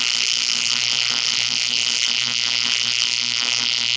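AC TIG welding arc on aluminum, a steady buzzing hum with a hiss over it, as filler rod is fed into the puddle. It stops abruptly at the end.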